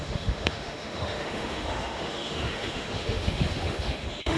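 Outdoor ambience under a sea cliff: a steady low haze of wind or surf with a few faint high bird chirps. About four and a half seconds in it cuts abruptly to a louder outdoor ambience.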